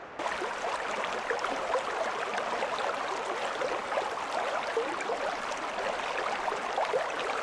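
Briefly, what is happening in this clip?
A creek running and splashing, heard in a few separate cuts.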